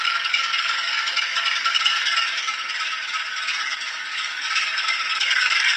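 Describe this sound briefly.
Hornby HM7000 decoder playing a recorded Class 08 diesel shunter engine through a small model locomotive speaker, a rattly, clattery engine note with no deep bass.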